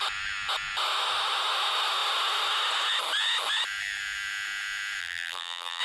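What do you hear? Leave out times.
Defective radios giving off hiss and static that cuts in and out abruptly.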